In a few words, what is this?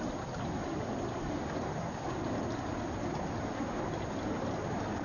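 fire poi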